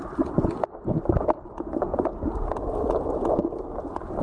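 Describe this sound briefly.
Muffled underwater noise picked up by a submerged camera: a continuous low rush and rumble of water moving against the camera as it is carried along.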